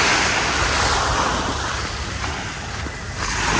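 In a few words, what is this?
ocean waves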